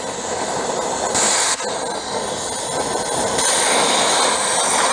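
Cutting torch hissing steadily as it burns through a rusted bolt, with two louder rushing blasts, a short one about a second in and a longer one about halfway through. It cuts off just before the end.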